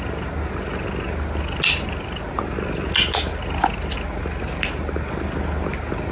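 Calico cat purring steadily, a low pulsing rumble, with a few sharp clicks about two to five seconds in.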